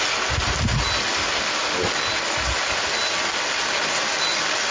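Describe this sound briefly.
Minced meat and pumpkin frying in oil in a pan, a steady sizzling hiss as they are stirred with a spatula.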